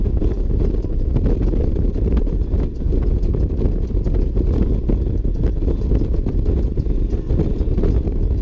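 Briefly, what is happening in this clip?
Motorcycle at highway cruising speed: a steady low rumble of engine and wind.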